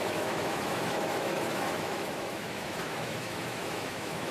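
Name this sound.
rain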